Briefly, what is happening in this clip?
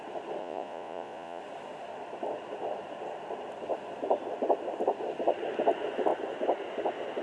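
Pocket fetal Doppler's speaker giving a steady hiss with rapid, irregular pulses as the probe is moved over the gelled belly, searching for a fetal heartbeat in early pregnancy.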